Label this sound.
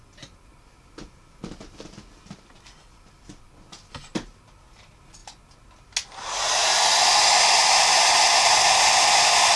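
hair dryer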